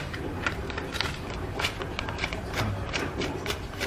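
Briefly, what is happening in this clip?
Irregular light clicks and rubbing from hands gripping and turning a carbon tegek fishing pole up close.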